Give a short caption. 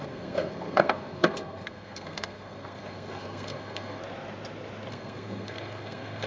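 Sharp metal clicks and taps from a driver tool working at the wire terminals of an air-conditioner condenser's contactor.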